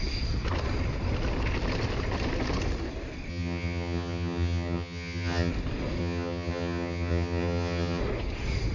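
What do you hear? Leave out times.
Heavy wind rumble on an action camera's microphone while riding a mountain bike over a dirt jump line, with tyres and frame rattling on the dirt and a few sharp knocks from landings.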